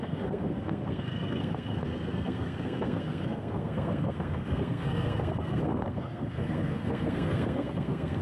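Wind buffeting the microphone of a moving bike, over a steady vehicle rumble.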